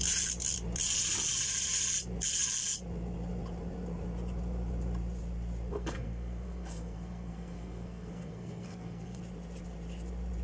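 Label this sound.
spray can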